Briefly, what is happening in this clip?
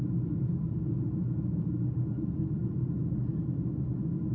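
Steady drone of engine and airflow noise heard inside the cabin of a Boeing 777-200ER airliner in flight, with a faint steady whine above the low rumble.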